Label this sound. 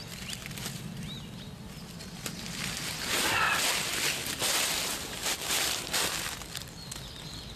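footsteps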